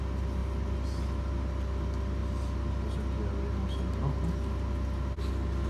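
Steady low mechanical hum with a faint steady whine over it, from machinery running in the room.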